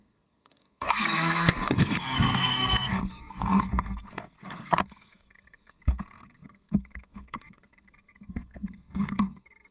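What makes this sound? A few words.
model boat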